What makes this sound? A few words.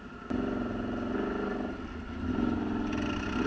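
ATV engine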